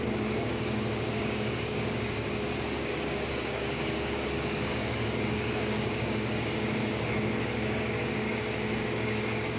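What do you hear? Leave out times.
Band sawmill running with a steady hum and an even high hiss, its blade sawing lengthwise through a large trembesi (rain tree) log.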